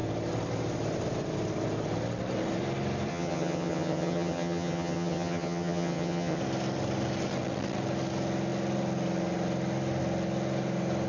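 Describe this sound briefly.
Cirrus SR20's air-cooled six-cylinder Continental engine and propeller running at low power during the landing rollout, heard inside the cockpit.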